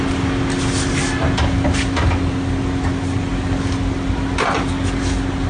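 Clicks and clunks of a Honda Civic's bonnet being unlatched and raised, a few light knocks with a louder one about four and a half seconds in, over a steady low hum.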